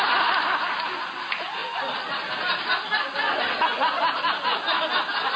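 A room of guests laughing together, many voices overlapping. The laughter is loudest at the start and eases a little after a couple of seconds.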